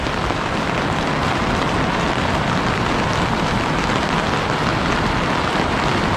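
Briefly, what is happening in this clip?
Steady rain falling, a dense even patter of many small drops.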